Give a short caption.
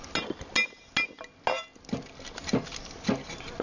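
Scattered knocks and clinks of ingredients and utensils being handled and set down.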